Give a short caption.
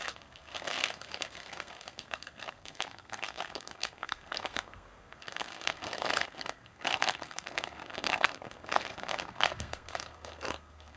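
Plastic and foil packaging crinkling and rustling as a bag of gummy sweets and other goods are handled and lifted out of a cardboard box. The crinkling is thick for most of the time.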